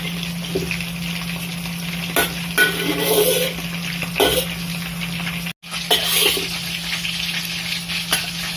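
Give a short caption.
Water spinach and bean sprouts stir-frying in a wok: a steady sizzle, with repeated scrapes and clanks of the metal spatula against the wok as the vegetables are tossed and scooped out. A steady low hum runs underneath.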